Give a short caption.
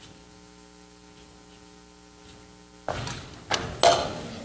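Steady low electrical hum with faint room tone.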